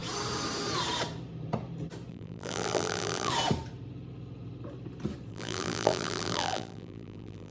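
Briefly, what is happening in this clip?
Cordless drill driving 3-inch wood screws through a 2x10 board into the wall studs.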